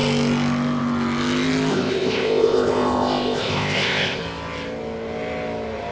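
Jet sprint boat engine running hard at high revs, a steady note with small shifts in pitch that eases slightly in loudness about four seconds in.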